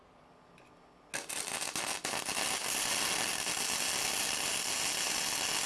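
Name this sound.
welding arc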